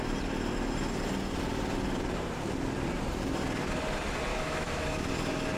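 City street traffic: motor vehicles passing with a wavering engine hum over a steady rush of traffic noise.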